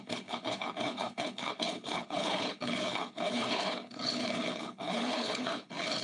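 A fret file set at an angle in a wooden bevelling block, stroked back and forth along the edge of a guitar fingerboard, rasping across the fret ends to bevel them. Quick short strokes at first, then longer ones.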